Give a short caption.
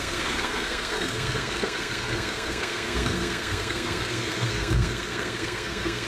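Potato chips frying in hot oil in a pan: a steady sizzle.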